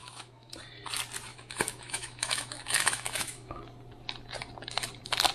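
Crinkling and rustling of plastic sachets and paper packets being handled and pulled out of a cardboard box, in short irregular rustles and clicks.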